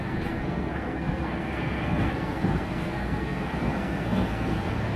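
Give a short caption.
Alexandria city tram running, heard from inside the car: a steady rumble of the wheels and car body.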